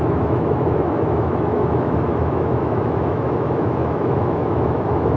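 A car driving at highway speed, heard from inside the cabin: steady road and engine noise.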